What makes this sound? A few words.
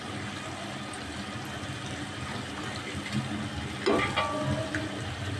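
frying oil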